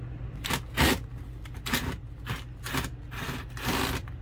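Short, irregular scrapes and clatters from work on an RV refrigerator's plastic trim and its rusty lower mounting screws, by hand and with a cordless driver, over a steady low hum.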